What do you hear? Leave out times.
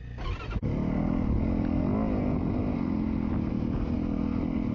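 Dirt bike engine ridden off-road, heard from the rider's helmet camera.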